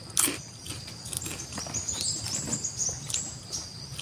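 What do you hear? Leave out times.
Close-up mouth sounds of eating: crunching and chewing of kerupuk kulit skin crackers and rice with greens, made up of many short sharp crunches. Behind them run a steady high insect drone and repeated high chirps from birds or insects.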